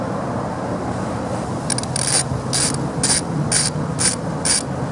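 Socket ratchet wrench loosening the nut on a car battery's negative terminal clamp. The pawl clicks in six short bursts about half a second apart, one for each back-swing of the handle.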